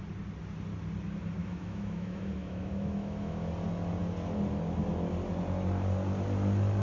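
A steady low motor hum made of several tones, growing gradually louder.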